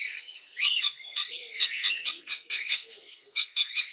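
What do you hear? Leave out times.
A flock of caged small parrots chattering.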